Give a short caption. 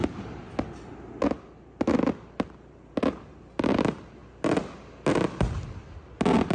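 Aerial firework shells bursting overhead.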